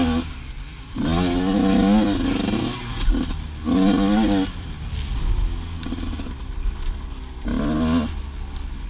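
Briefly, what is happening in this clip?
KTM 350 EXC-F single-cylinder four-stroke dirt bike engine revving hard in repeated bursts, its pitch climbing and dropping as the throttle is opened and shut, with quieter off-throttle stretches between.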